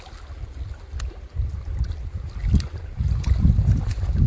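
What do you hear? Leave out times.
Wind buffeting the microphone in gusts, with scattered sharp clicks and snaps from a small twig-fed wood fire.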